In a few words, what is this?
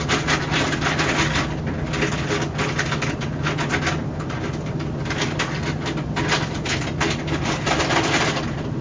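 room tone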